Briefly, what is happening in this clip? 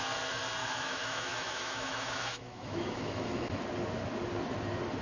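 Laguna SuperMax 16-32 drum sander running, sanding strips of wood fed through on its conveyor belt: a steady hiss over the machine's hum.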